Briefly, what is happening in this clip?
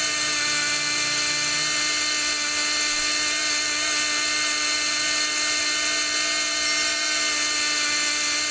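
Pneumatic pilot-ladder winch on a ship's deck running steadily as it heaves the ladder up, a constant mechanical whine with several steady tones. The air pressure is too weak for the winch to lift the ladder unaided.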